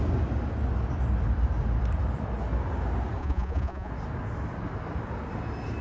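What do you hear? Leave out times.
City street traffic.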